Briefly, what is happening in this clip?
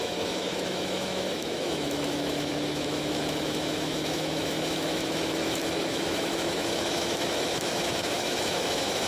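Onboard sound of a Spec Racer Ford's four-cylinder engine at racing speed.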